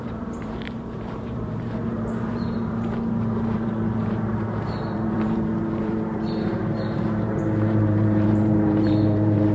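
A motor's low steady drone grows gradually louder as it approaches, without changing pitch.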